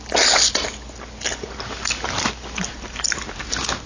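Close-miked chewing and lip smacking while eating a seafood boil, with a rush of mouth noise about half a second in and scattered wet clicks after.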